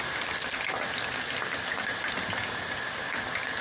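Hot oil in a karahi bubbling and crackling faintly, with scattered small irregular pops, after a batch of chicken pakoras has been fried in it.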